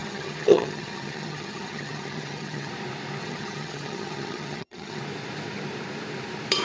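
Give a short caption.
Metal spoon knocking and scraping against a steel kadai as fried prawns are added to simmering curry and stirred, in scattered clusters of clinks and scrapes over a steady background hum.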